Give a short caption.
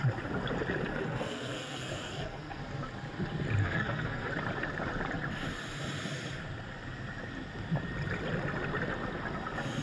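A scuba diver breathing through a regulator underwater.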